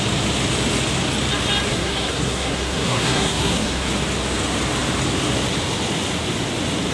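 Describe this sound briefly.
Busy city-street traffic: jeepneys, vans and buses running slowly and idling in a jam.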